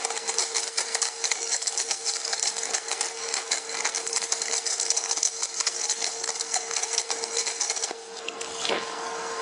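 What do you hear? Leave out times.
Stick-welding arc from a 7018 rod on half-inch steel plate.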